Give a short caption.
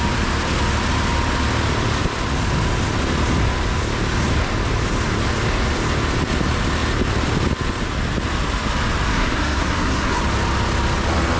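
Go-kart engine at speed, heard from on board the kart over heavy wind and rumble.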